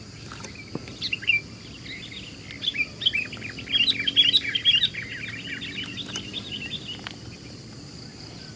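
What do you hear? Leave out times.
Sooty-headed bulbuls calling.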